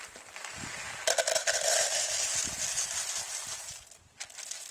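Green coffee beans poured from a paper bag into a plastic cup, a dense rattling patter of many small hard beans. It grows louder about a second in and stops about four seconds in.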